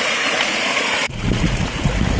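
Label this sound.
stream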